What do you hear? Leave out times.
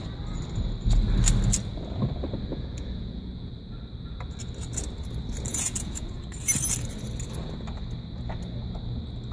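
Car keys jangling and clicking as they are handled and fitted into the ignition of a Fox-body Mustang.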